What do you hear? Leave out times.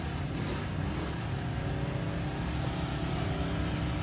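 Small portable generator's engine running steadily with a low drone.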